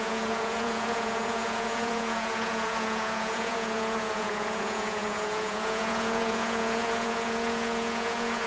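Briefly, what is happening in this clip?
DJI Mavic Pro quadcopter's four propellers whining steadily in flight, heard up close from a camera mounted on the drone itself.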